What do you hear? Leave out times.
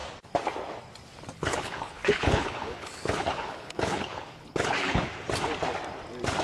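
Handgun shots during a practical pistol course of fire.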